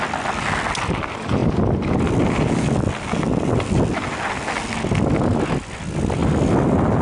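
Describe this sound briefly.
Mountain bike riding fast down a dirt and rocky trail: wind rushing over the microphone over the rumble and rattle of tyres and frame on the rough ground, the noise swelling and dipping briefly several times.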